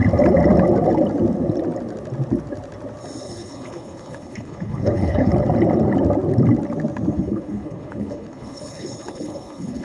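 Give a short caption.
A scuba diver's regulator breathing underwater in a slow cycle.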